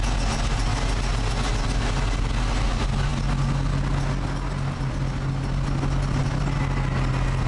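Caterpillar D9 bulldozer's diesel engine running steadily under load, heard from its cab, with a deep hum that grows stronger about three seconds in.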